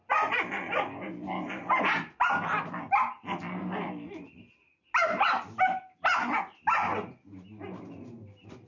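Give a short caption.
Two giant schnauzer puppies play-fighting.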